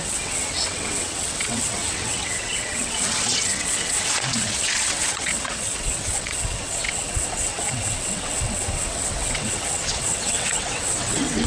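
Insects trilling steadily in a high-pitched, finely pulsing buzz, with scattered faint chirps and clicks.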